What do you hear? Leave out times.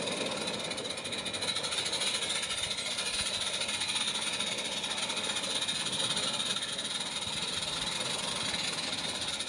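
Small gas-fired live-steam garden railway locomotive running with its train on 32 mm gauge track.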